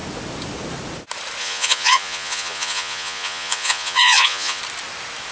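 Small screwdriver driving screws into a MacBook Pro's optical-bay drive caddy: a few short, high metallic squeaks and scrapes, the loudest a little past the middle.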